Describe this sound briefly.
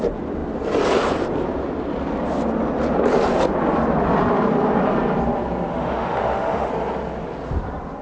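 Snow shovel scraping and pushing snow along a driveway.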